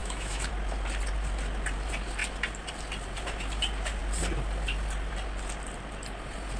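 Eating by hand from a banana leaf: soft, scattered clicks and crackles from fingers working rice and crispy fried pieces and from chewing, over a steady low hum.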